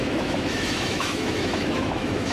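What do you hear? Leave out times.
Freight train cars, boxcars and covered hoppers, rolling past steadily on steel wheels, with a faint high wheel squeal coming and going now and then.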